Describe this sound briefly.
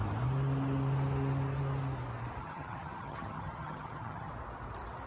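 Steady freeway traffic noise, with scattered footsteps and small knocks from walking across a yard.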